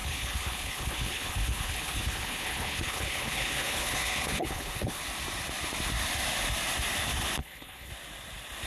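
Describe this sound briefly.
Small waterfall cascading over rock ledges.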